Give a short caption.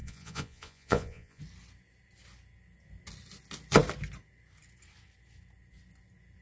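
Kitchen knife cutting an onion on a wooden cutting board: crunchy slicing noise in clusters.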